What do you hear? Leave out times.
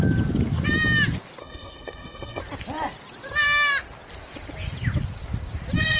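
Goats bleating.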